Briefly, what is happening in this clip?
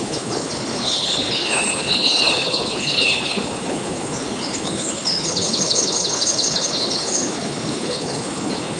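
Wild birds singing in woodland, with several songs of quick repeated trilling notes over a faint steady background hiss.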